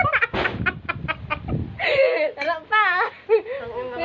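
Young women laughing hard: a quick run of short, cackling laughs about a second in, then higher, wavering laughter.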